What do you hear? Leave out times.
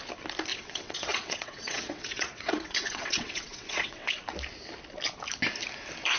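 Close-miked eating: two people chewing and smacking on crispy fried chicken, a steady stream of irregular wet mouth clicks and crackles.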